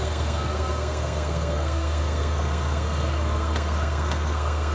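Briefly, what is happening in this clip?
Kubota DC70 combine harvester's diesel engine running steadily as the machine reverses, with a steady high whine over the low engine hum.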